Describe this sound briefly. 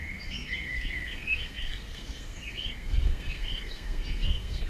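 Many small birds chirping and twittering in a dense, continuous chorus over a low rumble.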